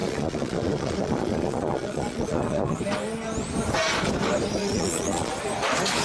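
Electric motors of 1/10-scale touring cars with 21.5-turn brushless motors whining as they accelerate and brake around the track, several high pitches rising and falling and overlapping. People talk underneath throughout.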